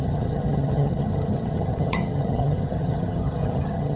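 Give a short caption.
Thick chickpea-flour batter squelching faintly as a potato ball is coated by hand, over a steady low hum.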